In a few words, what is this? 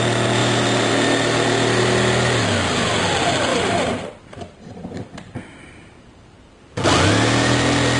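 jigsaw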